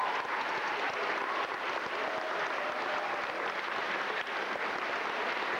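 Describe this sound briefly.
Audience applauding steadily.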